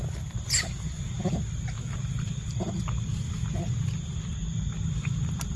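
Young macaque chewing and smacking on ripe mango pulp: small wet clicks and short mouth sounds over a steady low rumble. A brief high chirp falls in pitch about half a second in.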